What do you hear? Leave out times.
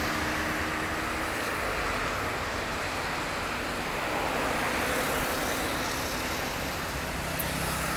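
Street traffic: cars passing one after another, the tyre and engine noise swelling and fading several times.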